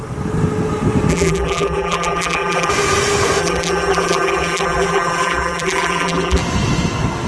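NS Sprinter Light Train (SLT) electric multiple unit passing at speed, the rumble of its wheels on the rails overlaid by a steady whine. The sound swells in about half a second in and stays loud until the train has gone, near the end.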